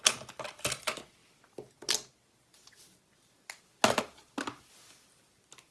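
Irregular light clicks and knocks of stationery being handled on a wooden desk: a clear acrylic organizer drawer being pulled out, then pens set down on the desktop. A quick cluster of taps comes first, with a few single knocks after, the loudest about three and a half seconds in.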